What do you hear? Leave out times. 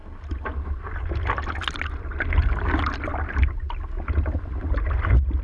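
Water sloshing and splashing against a surfboard, picked up close to the board's surface, with a steady low rumble underneath.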